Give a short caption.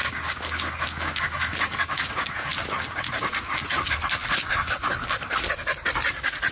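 Dogs panting steadily and rhythmically while walking on leash.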